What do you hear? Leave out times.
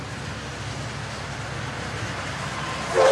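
DT650-class steam locomotive DT668 approaching with a train.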